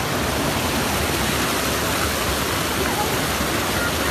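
Shallow creek water pouring over a low rock ledge in a steady rush.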